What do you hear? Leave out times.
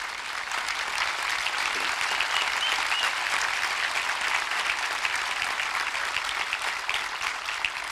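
Audience applauding.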